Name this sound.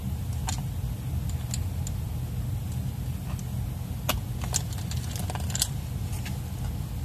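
wire connectors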